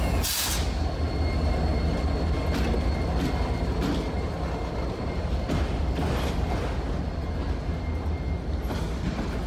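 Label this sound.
freight train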